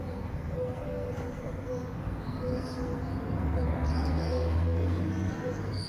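Swifts calling: faint, short, high screams scattered through, several at a time.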